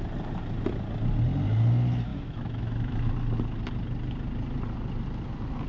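Fiat Ducato camper van's engine running as the van pulls forward over gravel and a wedged stone, its note rising briefly about one and a half seconds in, with faint crunches from the tyres on the stones.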